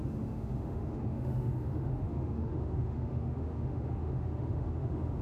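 Steady low road and engine rumble inside a car's cabin while driving in motorway traffic.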